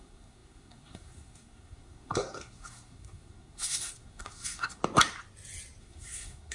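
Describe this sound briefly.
Hands handling small plastic and silicone containers over a tray of slime.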